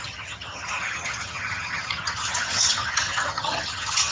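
Baby long-tailed macaque chewing a piece of fruit: faint, irregular wet clicks and smacks of mouth and lips, with a sharper click near the end.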